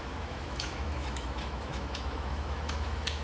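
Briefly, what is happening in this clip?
Close-miked eating: irregular sharp clicks and smacks of chewing and of chopsticks picking up food from a plate, over a steady low hum.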